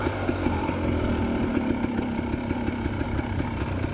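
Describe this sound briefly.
KTM 300 TPI two-stroke single-cylinder dirt bike engine running steadily as the bike is ridden along a single-track trail.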